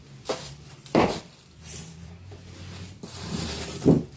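Objects being handled and set down: one sharp knock about a second in, then a few softer bumps and rustles.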